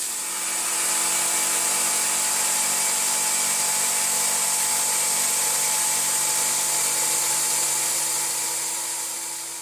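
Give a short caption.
CNC milling machine's spindle driving an end mill that cuts out a lug-bolt hole in a cast-iron brake rotor, with a steady high hiss.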